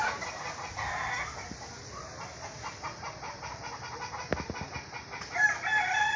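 Bird calling: scattered short calls, then a loud, drawn-out pitched call lasting about two seconds from about five and a half seconds in. A couple of sharp clicks come shortly before it.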